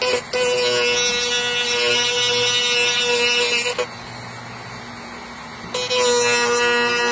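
Handheld rotary tool with a small grinding stone running at high speed, a steady high-pitched whine, grinding down the tip of a homemade lock pick. It runs for about four seconds, stops for about two, then starts again.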